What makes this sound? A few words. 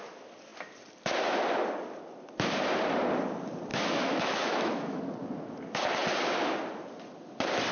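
fireworks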